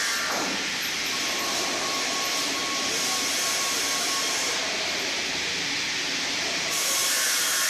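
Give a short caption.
StrojCAD D9 double-bladed circular sawmill sawing a spruce log: a loud, steady noise with a faint whine from the running blades.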